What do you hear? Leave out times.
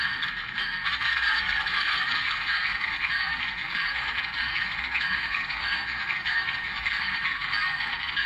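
HO scale Alco RS11 model locomotive running on its ESU LokSound DCC sound decoder: the decoder's diesel engine sound comes through the model's small speaker, thin with little low end, along with the mechanism running on the track.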